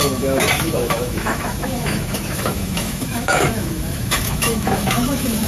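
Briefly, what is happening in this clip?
Bean sprouts sizzling on a steel teppanyaki griddle while metal spatulas toss and scrape them.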